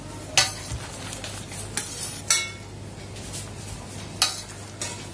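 A steel ladle clinks and scrapes against a steel pot and a steel mixer-grinder jar while soaked dried red chillies are scooped from one to the other. There are several separate clinks; one about two seconds in rings briefly. A steady low hum runs underneath.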